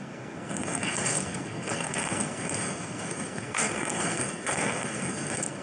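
Hand sickle cutting grass: irregular crisp crunches as stalks are cut and pulled, about one a second, with rustling of the grass between; the sharpest cut comes about three and a half seconds in.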